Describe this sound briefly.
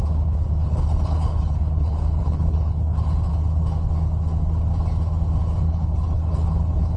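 Car engine and road noise heard from inside the cabin while lapping a race track: a steady low drone that does not change.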